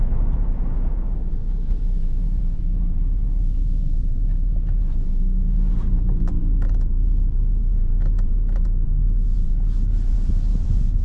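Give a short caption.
A Toyota Kijang Innova Reborn with the 2GD-FTV 2.4-litre four-cylinder turbo diesel on the move, giving a steady low rumble of engine and road.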